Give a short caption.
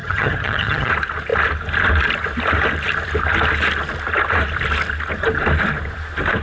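Wind buffeting the microphone of a camera mounted on a Laser sailing dinghy's deck, with water rushing and splashing irregularly against the hull as it sails.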